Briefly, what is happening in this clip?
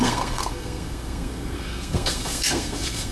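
Scattered light knocks and clicks, like household objects being handled, over a low steady hum.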